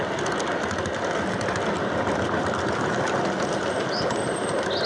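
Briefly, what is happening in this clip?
G-scale model train, a small steam-outline locomotive hauling a string of stone-loaded tipper wagons, running on garden track: a steady whirring rumble of motor and wheels with quick clicks over the rail joints.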